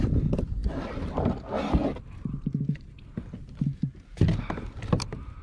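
Gear knocking and scraping against a plastic kayak hull as a fish measuring board is pulled out and passed across, with two sharper knocks near the end.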